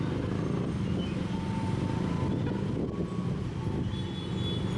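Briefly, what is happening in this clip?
Road traffic at a railway level crossing: motorcycle and truck engines running and pulling away over the tracks.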